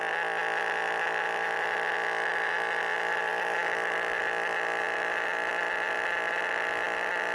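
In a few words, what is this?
nitro engine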